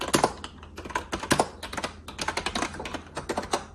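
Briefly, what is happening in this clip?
Typing on an Actto B305 retro keyboard with round typewriter-style keycaps: a continuous run of lively key clicks at an uneven rhythm, with a few short pauses. The keyboard gives a feel like a mechanical keyboard.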